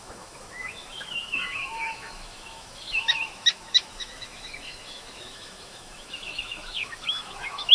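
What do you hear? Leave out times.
Several birds chirping and singing, many short calls overlapping.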